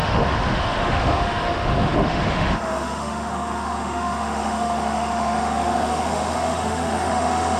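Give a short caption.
Tractor with a loaded manure spreader running over rough ground, with clattering and bumping.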